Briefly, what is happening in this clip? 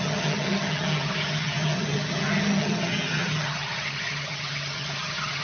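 Steady machinery hum with a hiss, as of glasshouse ventilation fans.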